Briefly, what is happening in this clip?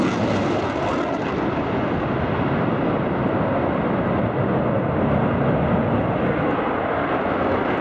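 Loud, continuous jet noise from an RAF Eurofighter Typhoon's twin Eurojet EJ200 turbofans during a flying display.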